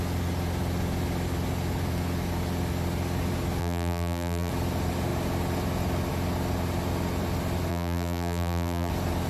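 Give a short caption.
Light aircraft's engine and propeller droning steadily in smooth cruise, heard from inside the cabin: a constant low hum with several steady tones and a hiss of air over it.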